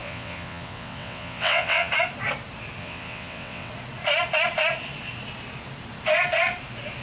青蛙ㄚ 婆的家, Puli Township - Frogs chirping
Frogs chirping, Insects sounds
Zoom H2n MS+ XY